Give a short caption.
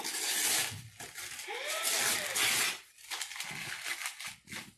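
Wrapping paper being torn and crumpled by hand as a present is unwrapped: irregular rips and paper rustles, some long, some short.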